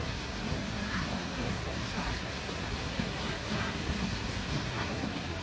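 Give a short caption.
Ambulance engine running as it rolls slowly past, a steady low drone, with voices of people in the background.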